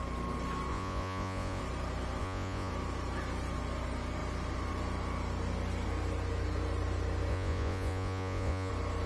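High-pressure sewer jetter running steadily while its hose works in a blocked drain: a constant machine drone with a steady hum, its tone shifting slightly about six seconds in.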